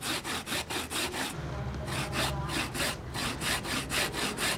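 Coconut flesh being grated by hand on a wooden board grater: a steady train of rasping scrapes, about four strokes a second.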